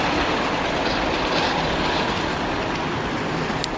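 Steady rushing noise of riding a bicycle: wind over the microphone and tyres on the road. Two sharp clicks come close together near the end.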